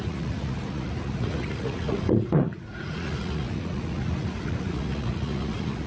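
A person gulping down a drink from a large mug over a steady low noisy rumble, with two short loud sounds close together about two seconds in.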